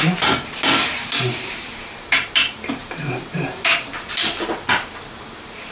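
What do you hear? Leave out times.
Metal pliers clicking and scraping against the broken-off drain tail under a washbasin as it is gripped and worked out.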